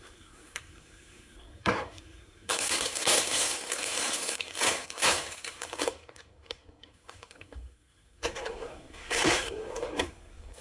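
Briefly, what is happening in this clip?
Unboxing and tidying handling sounds: a box cutter slitting the packing tape on cardboard cartons, packaging crinkling and tearing.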